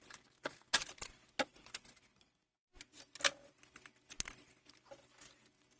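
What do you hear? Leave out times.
Scattered small clicks, taps and rustles of hands working small parts on a tabletop: a plastic lamp socket being fitted and screwed onto a cut disc.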